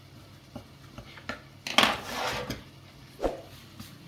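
Kitchen knife on a wooden cutting board: a few light chopping taps, then a louder scraping clatter about two seconds in and a single knock a second and a half later.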